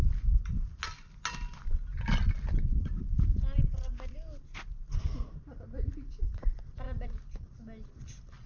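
Block-laying work on cement blocks: a run of sharp knocks and scrapes over a low rumble, with people talking, dying away near the end.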